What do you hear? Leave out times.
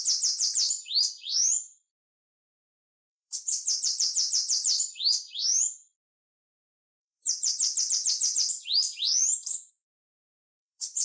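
Bananaquit (Coereba flaveola) singing.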